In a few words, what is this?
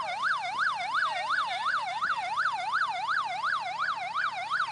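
combine harvester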